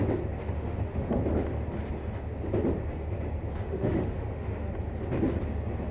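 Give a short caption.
KiHa 48-series diesel railcar running along the line, heard from inside the rear cab.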